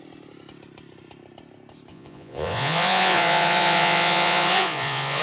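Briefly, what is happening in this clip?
Husqvarna 395XP two-stroke chainsaw idling.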